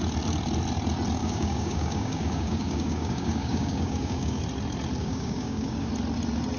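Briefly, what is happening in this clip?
An engine idling steadily, holding an even pitch with no revving.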